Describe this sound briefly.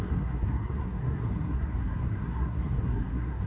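Boeing 737-800 passenger-cabin noise: a steady, deep roar of engines and airflow with faint steady high tones over it.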